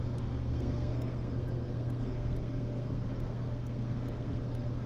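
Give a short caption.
A steady low hum over a faint, even hiss, with no distinct events.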